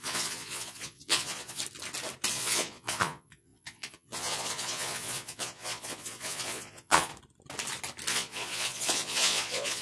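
Plastic food packaging crinkling and rustling as packaged groceries are picked up, wiped with a cloth and set down on a table, with one sharp knock about seven seconds in.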